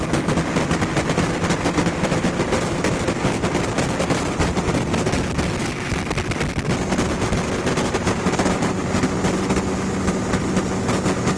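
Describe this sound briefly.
Ultralight aircraft engine running steadily at cruise power, with a constant droning note.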